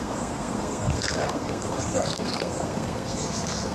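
Outdoor park ambience: a steady background rush with small birds chirping high and short, a few sharp clicks about a second and two seconds in, and faint distant voices.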